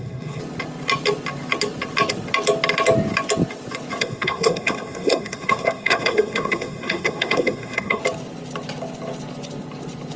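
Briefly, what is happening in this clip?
Small hard parts being handled.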